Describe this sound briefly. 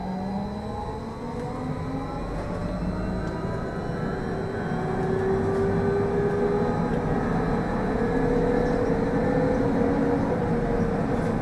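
Trolleybus electric traction drive whining as it pulls away.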